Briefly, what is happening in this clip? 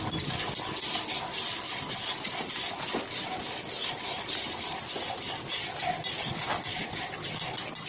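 A cow being milked by hand into a steel bucket.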